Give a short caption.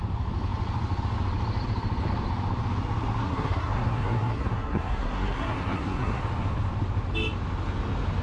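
Royal Enfield Himalayan's single-cylinder engine running at low speed while filtering through slow truck traffic.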